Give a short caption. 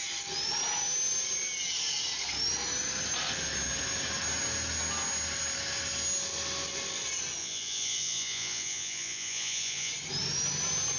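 Handheld angle grinder with a cut-off disc running continuously while cutting hollow square steel tube. Its high whine repeatedly dips in pitch as the disc bites into the metal and climbs back as each cut finishes, several cuts in a row.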